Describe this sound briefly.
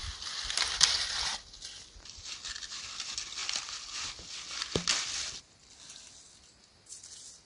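Leaf lettuce being picked by hand: leaves rustling in irregular bursts, with a few sharp snaps as stems break.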